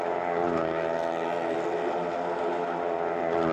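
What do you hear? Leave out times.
Engine of a vehicle riding the vertical wooden wall of a well of death, running steadily.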